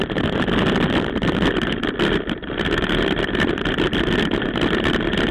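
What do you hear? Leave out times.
A mountain bike riding fast over a rough dirt trail, heard from a camera mounted on the bike: a steady rush of wind and tyre noise on the microphone, with constant small rattles and knocks from the bike.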